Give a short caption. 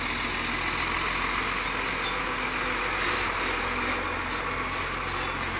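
Heavy truck's diesel engine running steadily as the tractor unit draws a sideloader trailer into place.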